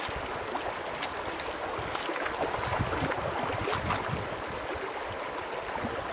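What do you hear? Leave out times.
A shallow mountain creek flowing over stones, a steady rushing babble.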